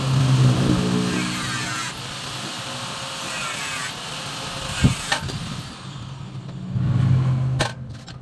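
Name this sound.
power tool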